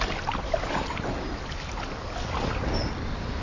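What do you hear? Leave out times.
Two kayak paddles dipping and splashing in canal water beside an inflatable drop-stitch tandem kayak (Riber 420), in irregular strokes with drips. A steady low wind rumble sits on the microphone.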